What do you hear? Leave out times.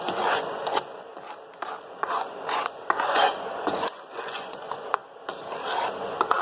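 Plastic spoon stirring mango purée and granulated sugar in a nonstick pan, scraping across the pan base in irregular strokes with the undissolved sugar grating under it.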